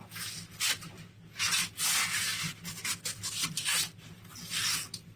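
Metal pizza peel scraping and sliding across the floor of a wood-fired oven in a series of short rasping strokes, five or six in a few seconds, as the tarte flambée is shifted and turned on the peel.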